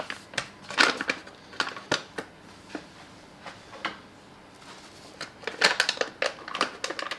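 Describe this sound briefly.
Paper bag of self-raising flour being torn open and crinkled in the hands. It comes as bursts of crackly rustling.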